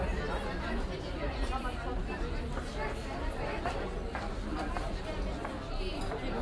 cologne, krebsgasse, eisladen unter vordach
lebhafter betrieb am eiscafe, nachmittags
spezielle akustische verdichtung da unter grossem vordach gelegen
soundmap nrw: social ambiences/ listen to the people - in & outdoor nearfield recordings
2 August 2008